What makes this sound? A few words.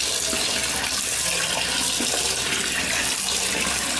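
water tap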